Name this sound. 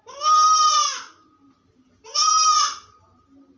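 goat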